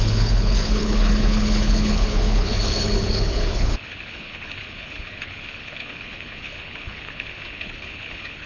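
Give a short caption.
Diesel locomotive passing, its engine loud and low, with a high whine sliding down in pitch.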